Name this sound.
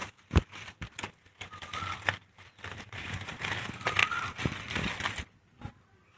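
corn husks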